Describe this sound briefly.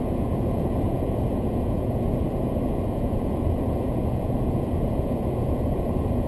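Steady engine and tyre road noise of a car driving, heard from inside the cabin through a dashcam microphone.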